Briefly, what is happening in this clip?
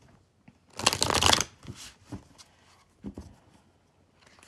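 A deck of tarot cards shuffled by hand.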